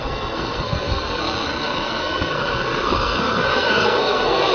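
Live-steam model speed boat's single-cylinder steam engine running, a steady mechanical sound that grows louder near the end as the boat comes in close.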